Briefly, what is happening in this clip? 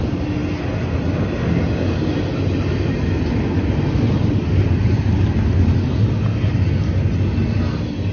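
Double-stack intermodal container train passing close by.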